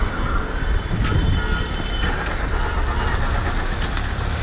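Hyundai hatchback's engine running as the car is driven slowly across a concrete yard, a steady low rumble.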